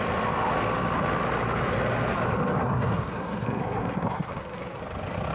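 Toyota Land Cruiser Prado engine running hard under load as the SUV crawls up a snowy, muddy rut and struggles for grip, the revs easing off briefly about halfway through.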